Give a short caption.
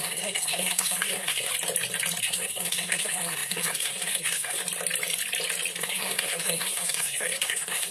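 Water falling into a bucket already holding water.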